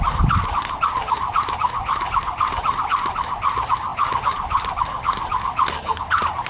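Jump rope spinning through double unders, two rope passes per jump, making a fast even rhythm of about four to five passes a second.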